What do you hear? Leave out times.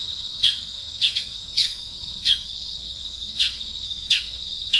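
Steady high-pitched insect drone with birds calling over it.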